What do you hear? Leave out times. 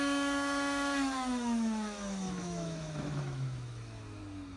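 Novital Davide 4V electric grain mill's motor whining steadily at full speed.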